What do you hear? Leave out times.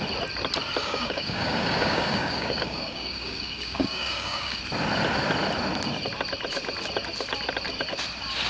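Night chorus of insects: a steady, rapidly pulsing high trill.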